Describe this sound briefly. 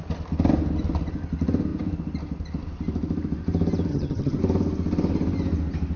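Low, steady engine rumble of traffic passing, heard from beneath a concrete road bridge.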